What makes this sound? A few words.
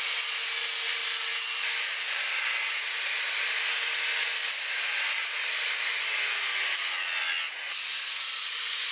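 angle grinder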